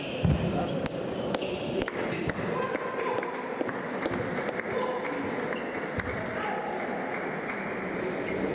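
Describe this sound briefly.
Table tennis ball clicking back and forth off rackets and the table in repeated rallies, over a steady background chatter of many voices in a large sports hall.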